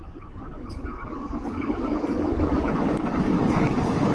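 CC201 diesel-electric locomotive hauling a passenger train along the line, its engine drone and rail noise growing steadily louder as it approaches, then jumping up sharply near the end as it comes close.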